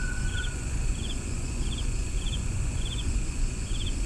Insects, traffic sound, Binaural recordings, Sony PCM D100+ Soundman OKM II